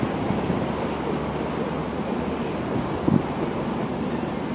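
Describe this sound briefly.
Wind buffeting the microphone in irregular low gusts over a steady outdoor hiss.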